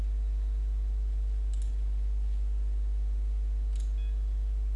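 Steady electrical mains hum with evenly spaced overtones, and two sharp computer mouse clicks, about two seconds in and again about four seconds in.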